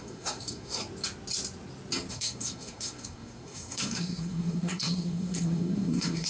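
Small irregular metal clicks and ticks from hands working a bicycle brake lever and cable, with a steady low hum coming in about three and a half seconds in.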